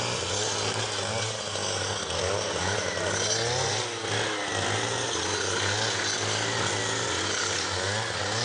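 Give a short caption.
Backpack brush cutter's small engine running continuously under load, its pitch wavering up and down as the cutting head works through dry weeds and brambles.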